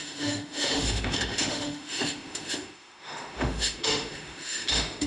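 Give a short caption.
Irregular scraping and rubbing against a metal pipe, in uneven strokes with a few sharp knocks and short pauses.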